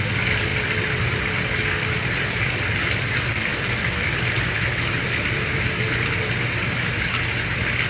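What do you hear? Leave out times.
Steady background hiss with a constant low hum underneath, unchanging throughout.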